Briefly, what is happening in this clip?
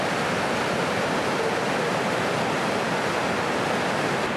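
White River Falls, a large waterfall, pouring: a loud, steady, even rush of falling water.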